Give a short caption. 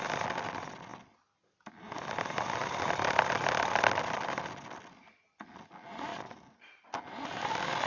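Remote-control toy car's motor and gears whirring with its tyres rolling on a hard floor, heard close up from on board.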